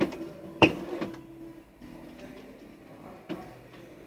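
A few sharp knocks and clicks from objects being handled, the loudest about a second in, over a faint steady hum.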